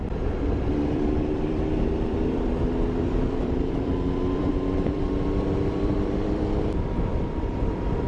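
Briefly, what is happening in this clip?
Triumph Tiger Explorer 1200 three-cylinder engine running at road speed under a steady rumble of wind on the microphone.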